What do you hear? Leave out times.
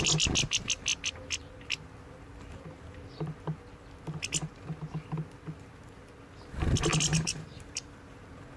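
A European goldfinch rummaging and pecking in a metal pan of sunflower seeds, the seeds and husks rattling and clicking in quick bursts, four louder bursts with scattered single clicks between.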